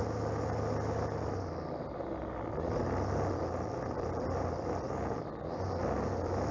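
String trimmer running at high speed, its line cutting grass along a lawn edge; the high whine dips briefly a couple of times as the line meets the grass.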